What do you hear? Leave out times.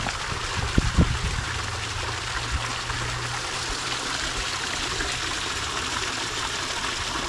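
Garden fountain water trickling steadily into a pond.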